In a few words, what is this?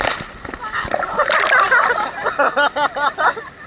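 splash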